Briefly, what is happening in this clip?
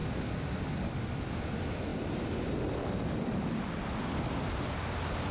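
Steady loud wind rush on the camera microphone while riding a Yamaha motorcycle at highway speed, with the engine and tyre noise underneath.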